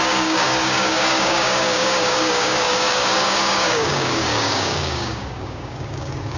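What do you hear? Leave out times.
Pro stock four-wheel-drive pulling truck's engine held at steady high revs under full load while it drags the sled.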